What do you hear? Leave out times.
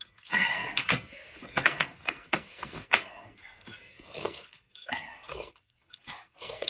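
Close-miked eating sounds: slurping sips of thick corn gruel from a glass mug, with chopsticks and utensils clicking against plates and dishes.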